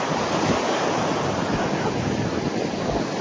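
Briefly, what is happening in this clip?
Ocean surf washing onto the beach, with wind buffeting the microphone.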